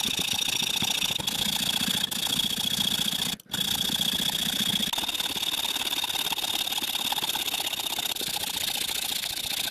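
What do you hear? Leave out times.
Hand hacksaw with an 18-tooth blade cutting through an old steel tram rail, a steady continuous rasp.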